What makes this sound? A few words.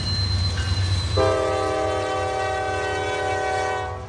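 train horn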